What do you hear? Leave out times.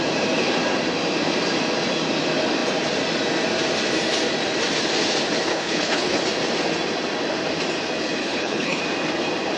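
Freight cars of a Union Pacific manifest train rolling past steadily: a continuous rumble and rattle of steel wheels on rail, with scattered clicks as wheels cross rail joints.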